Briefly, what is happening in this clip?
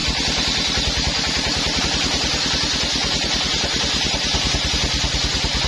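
Engine-driven homemade circular table saw running steadily while coconut-wood planks are ripped along its blade. An even engine beat sits under the noise of the blade in the wood.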